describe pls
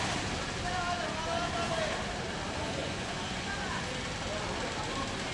Soundscapes > Urban
Loud India (Arati) Uttaranchal India Rishikesh Gita Bhavan Ashram
Sound recorded in India where I explore the loudness produced by human activity, machines and environments in relation with society, religion and traditional culture.